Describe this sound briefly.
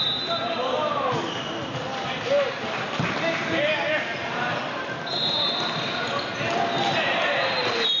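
Indoor volleyball match sound.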